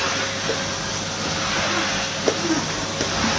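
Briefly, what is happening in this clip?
Numatic Henry HVR200 tub vacuum cleaner running, a steady motor whine and airflow rush as the floor nozzle is worked over carpet, with occasional clicks and knocks.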